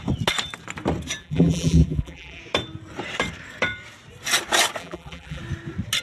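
Steel bricklaying trowel clinking and scraping against bricks and wet cement mortar: an irregular run of sharp taps and scrapes as mortar is spread and scooped and bricks are set in place.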